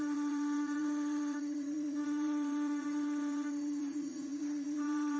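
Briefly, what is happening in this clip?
5.5 kW CNC router spindle running with a steady high whine while its cutter engraves lettering into a plate. A higher cutting tone on top comes and goes.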